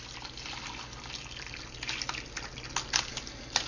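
Whey and curds poured from a pot into a cheesecloth-lined strainer: a steady splashing pour, with several sharp splats and knocks in the second half.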